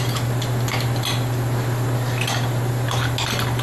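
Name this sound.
hand tool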